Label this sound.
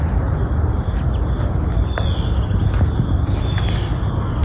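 duckling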